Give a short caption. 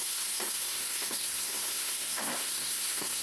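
Chicken breast slices sizzling in hot oil in a cast-iron skillet, a steady loud hiss, with a few short clinks of metal tongs against the pan as the pieces are turned.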